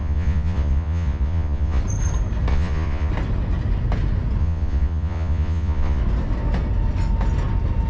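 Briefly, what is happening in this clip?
Covered freight wagons rolling past at close range: a steady rumble with wheels clattering over the rail joints, and a few brief, faint wheel squeals.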